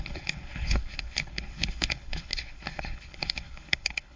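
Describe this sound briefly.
Skiing downhill in snow, heard through an action camera.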